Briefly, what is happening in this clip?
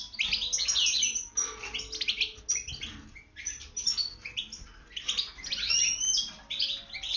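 Several caged European goldfinches singing and twittering together, a continuous dense chatter of fast, high, liquid notes.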